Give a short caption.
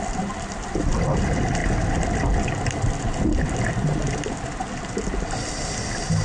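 Underwater sound picked up by a scuba diver's camera. A low, steady water rumble runs throughout.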